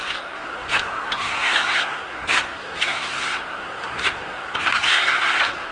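Steel Venetian plaster trowel scraping and rubbing across the wall as it spreads a thin coat of Grasello plaster, in a series of short, irregular strokes, the longest a little after five seconds in.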